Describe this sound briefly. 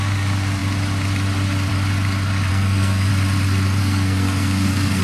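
Zero-turn riding mower's engine running steadily while mowing.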